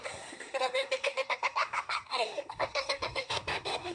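A young girl laughing hard: a long run of quick giggles that starts just under a second in.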